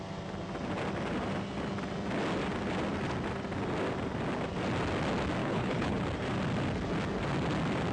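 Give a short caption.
Snowmobile engine running as it rides across the snow, its pitch rising and falling with the throttle.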